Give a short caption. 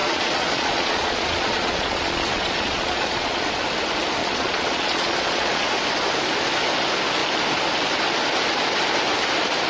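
Heavy rain falling steadily on river water, a dense, even hiss of countless drops.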